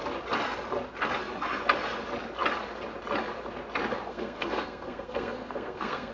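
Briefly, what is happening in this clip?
Goat being hand-milked: rhythmic squirts of milk hitting milk in a plastic bucket.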